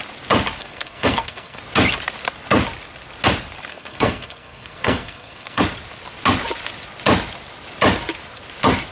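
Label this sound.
chopping bamboo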